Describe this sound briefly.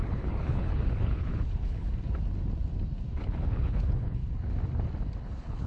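Wind buffeting the microphone of a camera riding on a moving road bike, a loud, steady low rumble, with a few brief clicks and rattles.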